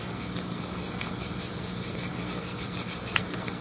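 Cue chalk being rubbed onto a pool cue tip: faint, repeated dry scratching, with one slightly sharper tick near the end.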